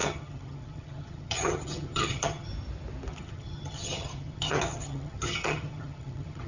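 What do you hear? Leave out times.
A steel spoon stirring thick wheat-flour porridge in a stainless steel saucepan, knocking and scraping against the pot about a dozen times at irregular intervals, over a steady low hum.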